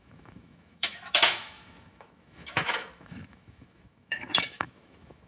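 A fork and ceramic plate handled: a few short clinks and scrapes about half a second in, around two and a half seconds in, and just before the end.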